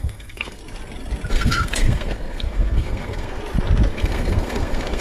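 Mountain bike rolling over a lane of paving tiles, the tyres rumbling low and the bike rattling and knocking over the tile joints, with a sharper click about two seconds in.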